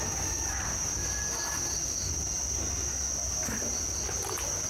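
Crickets chirring in a steady high-pitched drone, with a few faint knocks a little past halfway.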